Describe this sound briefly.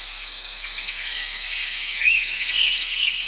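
Insects chirring: a steady, rapidly pulsing high chirr with scattered clusters of short rising chirps.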